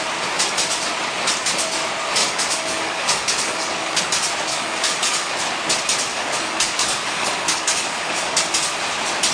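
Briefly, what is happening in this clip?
Several vertical form-fill-seal packing machines running together: a steady mechanical clatter of rapid, uneven clicks, with short tones that come and go.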